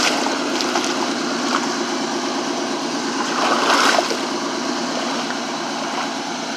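Shallow floodwater running and splashing, with brief louder splashes about half a second and about three and a half seconds in.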